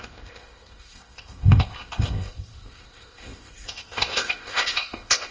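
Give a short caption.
Intermittent knocks, clicks and clanks of a cast intake manifold being worked loose and lifted out of a diesel engine bay, hard parts bumping against the engine and wiring.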